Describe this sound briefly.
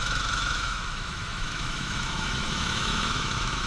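Motorcycle engine running at low speed through slow traffic, heard on an action camera with a steady wash of road and traffic noise.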